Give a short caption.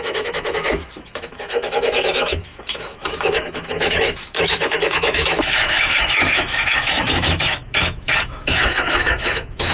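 Carving knife paring cottonwood bark in short separate cuts.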